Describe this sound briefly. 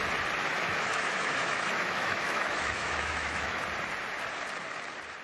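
Crowd applauding.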